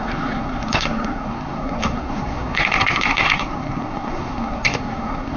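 Clicks and key taps on a computer keyboard and mouse. Single clicks come about a second apart, then a quick run of about ten clicks lasting under a second, a little before the middle.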